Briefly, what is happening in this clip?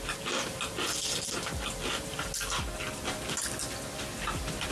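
Close-miked chewing of crunchy fried chicken: many short crackles and clicks of the breading with wet mouth sounds.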